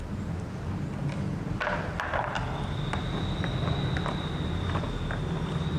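Toy blister pack of card and clear plastic being handled, pried and cut with scissors: a cluster of sharp crackles and clicks about one and a half seconds in, then scattered lighter clicks and snips. Underneath there is a steady low hum, and a faint steady high whine comes in about two and a half seconds in.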